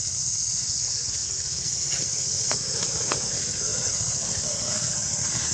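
Steady high-pitched drone of an insect chorus, over a low rumble, with a few faint ticks in the middle.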